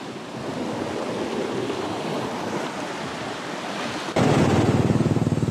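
Sea waves breaking on a shore: a steady rushing surf. About four seconds in, it cuts abruptly to a louder, rougher rushing noise.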